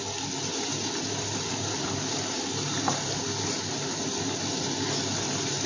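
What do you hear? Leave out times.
Sugar syrup boiling hard in a steel pot with rasgullas cooking in it: a steady bubbling hiss.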